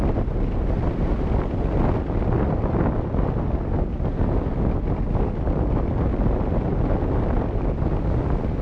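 Wind noise from the airflow of paraglider flight rushing over a camera microphone: a loud, steady, rumbling buffet with no letup.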